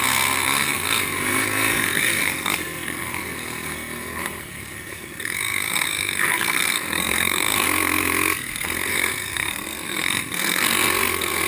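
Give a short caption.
Racing quad's engine run hard, heard from on board, its pitch climbing and dropping again and again as the rider works the throttle and gears, with other quads running close by.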